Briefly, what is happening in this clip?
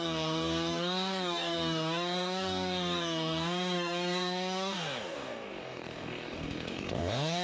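Chainsaw cutting through apple tree limbs in three long runs, its pitch sagging and wavering as the chain bites into the wood. Between cuts the motor winds down in a falling whine, and it revs up again for the next cut.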